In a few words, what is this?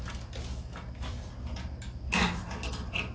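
rosin press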